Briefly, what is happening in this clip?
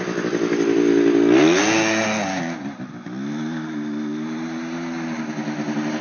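Engine of a 100cc Quadzilla quad bike running as it is ridden across grass, its pitch rising and falling over and over as the throttle is opened and eased off.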